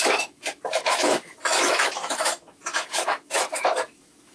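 Metal kitchen utensils and cutlery clattering and clinking in quick, irregular rattles as someone rummages for a utensil. The clatter stops about four seconds in.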